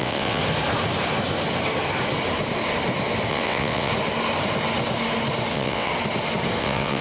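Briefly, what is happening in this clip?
Train passing close by on the main line.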